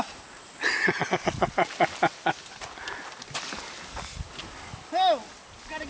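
A person's short exclamation, then a quick burst of laughter lasting about a second and a half, and another short exclamation near the end.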